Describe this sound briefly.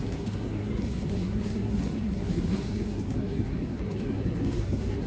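Scania OmniLink bus heard from inside the passenger saloon while it is moving: a steady low engine and road drone whose note shifts several times as it changes speed. Light rattles and clicks from the interior run over it.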